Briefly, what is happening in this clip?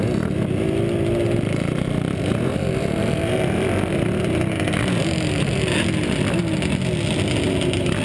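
Sport quad's two-stroke engine heard up close while riding.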